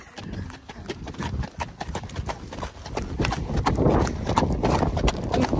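Ponies' hooves beating fast on the track at a racing pace: a rapid, uneven run of hoofbeats that grows louder about three seconds in.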